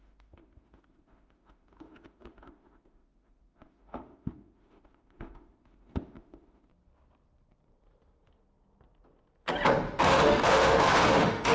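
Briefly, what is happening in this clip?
Cordless impact driver driving fixings to pin a gutter liner in place, in several loud bursts.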